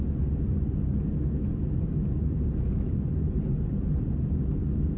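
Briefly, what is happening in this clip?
Boeing 787-9's GEnx turbofan engines at takeoff thrust during the takeoff roll, heard inside the cabin as a loud, steady, deep rumble.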